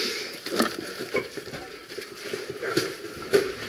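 Scrapes, rustles and a few sharp knocks of gear being handled and shifted against rock. The loudest knock comes about three and a half seconds in.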